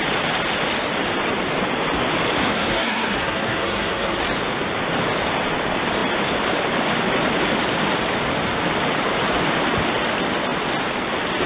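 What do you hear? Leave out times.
River rapids rushing steadily, whitewater churning and breaking around the bow of a kayak held in the wave.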